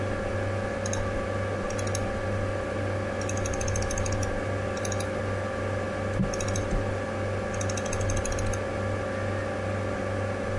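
Bursts of quick clicking from a computer mouse and keyboard, several rapid clicks at a time, over a steady low electrical hum.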